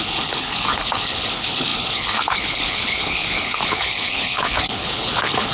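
Insects chirring at night in a steady high-pitched drone, with a few scattered sharp clicks.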